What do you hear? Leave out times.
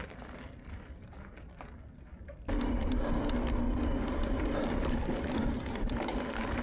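Trek Fuel EXE e-mountain bike ridden over rough ground: a rapid clicking rattle from the bike with tyre noise, the TQ HPR 50 motor itself not heard.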